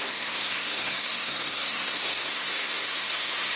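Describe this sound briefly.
CNC laser cutter cutting 20 mm brass plate: a steady hiss of the assist-gas jet blowing through the cut at the nozzle.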